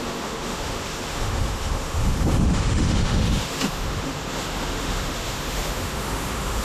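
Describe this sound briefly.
Honeybees from a swarm buzzing close by, steady throughout.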